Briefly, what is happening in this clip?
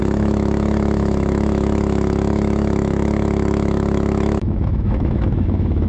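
ATV engines running under way.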